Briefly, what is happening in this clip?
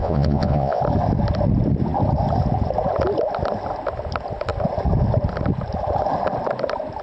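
Muffled underwater water noise picked up by a waterproof compact camera while it is submerged: a steady rushing wash with low rumbling surges and scattered clicks.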